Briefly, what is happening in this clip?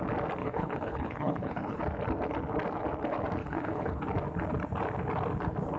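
Wind buffeting the microphone on a moving motorbike, over the steady hum of its engine and road noise.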